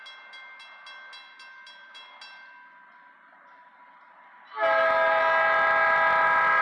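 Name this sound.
crossing bell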